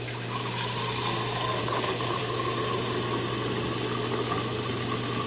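Cold tap water running from a hose wand into a tall graduated cylinder, a steady pouring hiss. A faint tone comes in about half a second in and creeps slowly upward in pitch as the cylinder fills.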